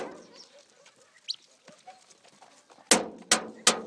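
A stick banging on a metal door: one knock just after the start, then after a pause four quick knocks near the end, each ringing briefly.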